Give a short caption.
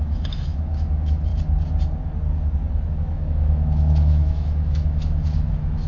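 A cheap paintbrush scratching and flicking sand out of a Penn 704Z spinning reel's housing in short irregular strokes, over a steady low hum.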